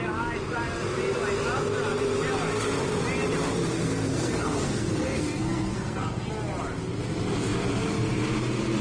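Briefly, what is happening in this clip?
Several dirt-track stock-car engines racing together, their revs rising and falling as the cars go through the turns and down the straights.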